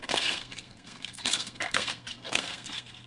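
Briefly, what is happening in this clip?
Collard green leaves being torn off their thick stems by hand.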